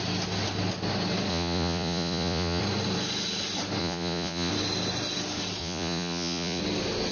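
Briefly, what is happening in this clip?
Cassia-bark processing machinery running in a factory: a steady mechanical hum with a thin high whine, under continual clattering and knocks.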